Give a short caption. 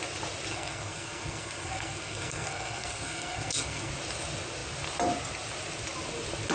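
Chicken pieces sizzling and frying in oil in a granite-coated grill pan, a steady hiss with small crackles.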